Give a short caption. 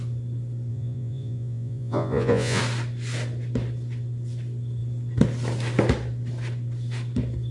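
A utensil scraping and knocking against a mixing bowl as flour is stirred into a sticky bread dough, in scattered short bursts over a steady low hum.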